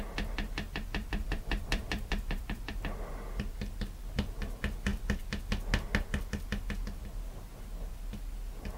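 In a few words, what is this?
paintbrush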